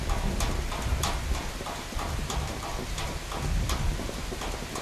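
Summer thunderstorm rain, with heavy drops knocking irregularly on a hard surface, about two or three knocks a second, over a steady wash of rain and a low rumble.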